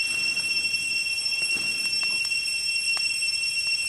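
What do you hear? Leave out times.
Insects droning steadily at two high pitches.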